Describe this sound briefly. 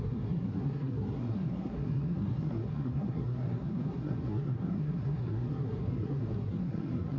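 Steady cabin noise inside a Boeing 767-300 airliner on final approach: an even low rush of airflow and engines, with faint high whine tones coming and going.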